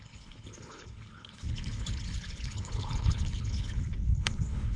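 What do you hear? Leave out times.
Water trickling and splashing around a kayak.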